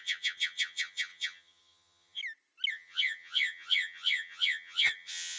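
Northern cardinal singing. It gives a fast run of short downslurred whistles, about eight a second, then after a short pause a slower series of louder downslurred whistles, about three a second. A second of steady hiss follows near the end.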